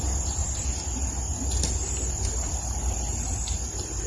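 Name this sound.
crickets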